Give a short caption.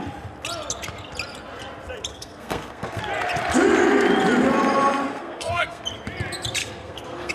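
Basketball game sounds in a gym: a ball bouncing on the hardwood floor and sneakers squeaking.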